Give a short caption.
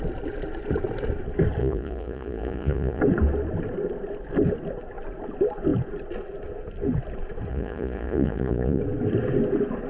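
Muffled underwater sound heard by a camera below the surface.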